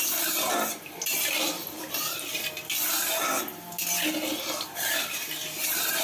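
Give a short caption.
A long metal spatula scraping and stirring around an aluminium kadai in irregular strokes, a few of them much louder than the rest, while dried red chillies, cinnamon and cardamom fry in hot ghee and oil.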